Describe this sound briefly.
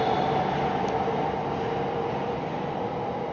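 E7-series Hokuriku Shinkansen train pulling out of the station and accelerating away.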